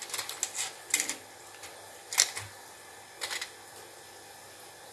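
Light, sharp clicks and taps from handling a wireless microphone's battery tube with a small screwdriver: a quick cluster of small clicks in the first second, then single clicks about once a second, the one about two and a half seconds in the loudest.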